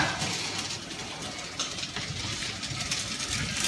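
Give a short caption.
Noodles and vegetables sizzling as they pan-fry in oil, with a utensil stirring and scraping in the pan.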